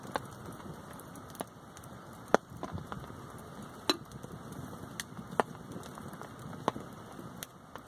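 Small twig fire crackling inside a little box-shaped wood-burning stove under a kettle: sharp, irregular pops about once a second over a faint hiss.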